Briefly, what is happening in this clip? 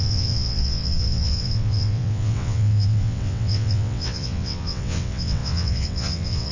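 Insects, crickets by their sound, trilling steadily at a high pitch with short breaks. Beneath them is a louder low hum that swells and fades several times.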